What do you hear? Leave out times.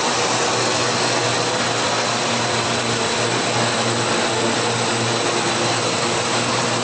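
Parrot AR.Drone quadcopter with its indoor propeller hull, hovering and flying slowly: four electric rotors buzzing steadily, a high whine over a low hum.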